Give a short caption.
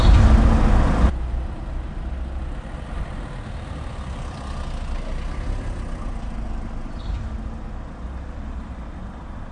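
Street background sound: a vehicle engine running close by, with scattered clicks and knocks.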